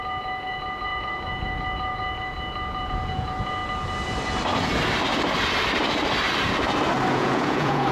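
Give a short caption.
Dutch level-crossing warning bells ringing continuously in a steady, high ringing tone.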